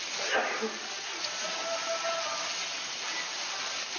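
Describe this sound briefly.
Dak galbi, spicy marinated chicken with onions and leeks, sizzling in a hot pan on a tabletop burner with a steady hiss as it is stirred with wooden spatulas.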